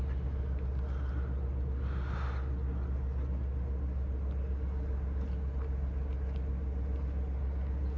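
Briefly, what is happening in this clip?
Steady low motor hum, running evenly.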